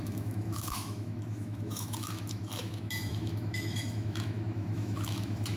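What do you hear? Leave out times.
A person chewing crunchy food, fried pork crackling and green papaya salad, with many short, sharp crackles and crunches scattered throughout. A steady low hum runs underneath.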